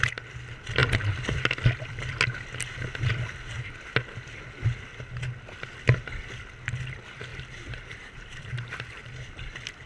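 Whitewater rushing close to an action camera, with water splashing over it in many sharp, irregular splashes and knocks. It grows gradually quieter toward the end.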